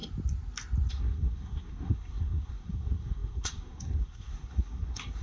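A person chewing roast chicken with the mouth open, making irregular soft wet chewing sounds and a few sharp smacking clicks.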